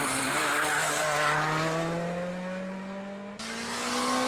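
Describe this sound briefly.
Race car engines revving hard as they pass, rising and falling in pitch through gear changes, in a run of short clips that cut off abruptly; the first is a classic Mk1 Ford Escort rally car.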